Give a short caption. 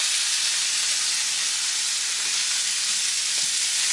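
Pre-cooked sausage patties frying in a small pan of hot butter and oil. The first stretch is quieter, with light clicks and a couple of low knocks.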